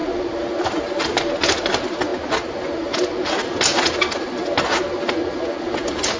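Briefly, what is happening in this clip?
Light clinks and taps of a thin sheet-steel strip being bent and fitted around a round steel disc on a steel bench, scattered irregularly.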